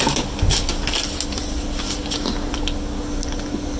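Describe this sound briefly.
Crinkling and rustling of clear plastic packaging as a bagged model container kit is picked up and handled, in a string of short irregular crackles.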